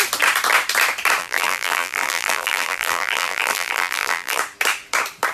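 A small audience applauding, dense clapping that thins out and fades away near the end.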